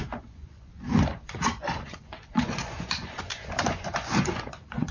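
Irregular light clicks and taps of hard plastic as a large toy dinosaur and small plastic soldier figures are handled.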